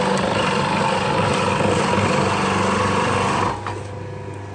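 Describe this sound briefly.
Electric ice-shaving machine: its motor hums.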